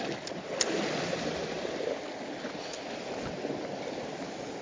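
Sea water washing and lapping against rocks in a steady rush. A few short sharp clicks come through it, the loudest just under a second in.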